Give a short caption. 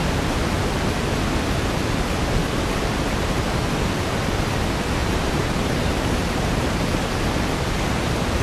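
Steady, even hiss of noise that covers all other sound: the GoPro's audio track is faulty.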